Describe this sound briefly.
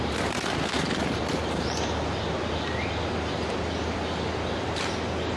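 Outdoor ambience with faint, scattered short bird chirps.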